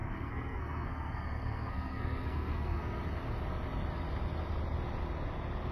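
Motorcade of police motorcycles, police cars and black SUVs driving past: steady engine and tyre rumble, a little louder from about one and a half seconds in.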